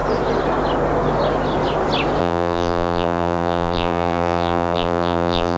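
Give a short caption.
Small birds chirping in many short, irregular high notes over a steady hiss with a low hum.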